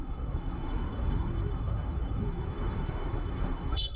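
Motorcycle cruising at a steady speed, its engine running evenly under a heavy, continuous wind rumble on a helmet-mounted action camera's microphone.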